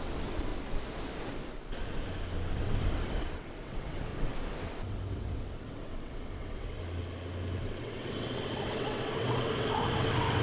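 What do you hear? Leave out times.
Toyota LandCruiser 200 Series engine pulling the four-wheel drive through soft beach sand, its low drone rising and falling with the throttle.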